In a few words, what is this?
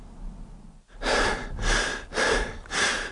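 breathing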